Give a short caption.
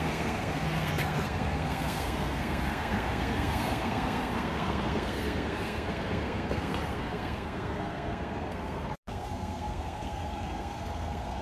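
Transit station noise.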